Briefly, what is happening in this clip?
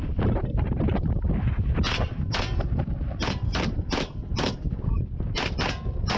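Carbon-alloy DIY MAC 9mm upper firing strings of rapid shots.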